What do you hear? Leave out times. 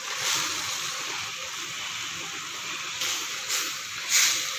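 Kangkong simmering in a metal pan of vinegar, soy sauce and water with a steady hiss, broken by a few short clusters of knocks from a wooden spoon against the pan.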